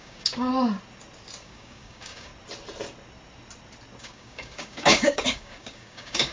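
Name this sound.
cough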